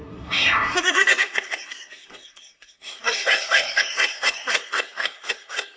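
High-pitched giggling laughter in quick repeated ha-ha pulses, about five a second: one run starting about half a second in, then a louder run from about the middle that tapers off toward the end.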